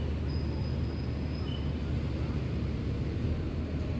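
Large diesel bus engine idling steadily with a constant low rumble, and a faint high whistle over it for about a second near the start.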